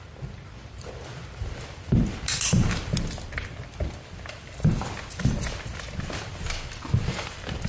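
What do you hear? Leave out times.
Footsteps of a person and a German Shepherd's claws on a hardwood floor, heard as irregular thumps and sharp taps that come in clusters.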